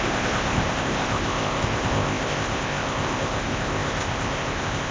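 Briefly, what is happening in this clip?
Steady rushing hiss with no distinct events in it.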